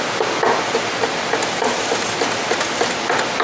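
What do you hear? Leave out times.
Cleaver chopping cooked pork offal on a wooden cutting board.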